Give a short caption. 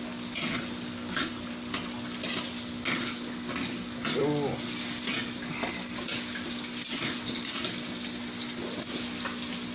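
Potato and carrot chunks sizzling in hot oil in a metal wok, with a metal spatula scraping and clicking against the wok as they are stirred.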